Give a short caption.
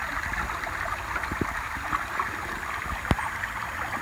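Creek water running and trickling steadily past a breached beaver dam as the pond drains, with a few soft knocks.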